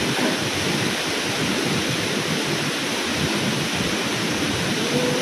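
Waterfall pouring into a pool: a steady rush of falling water.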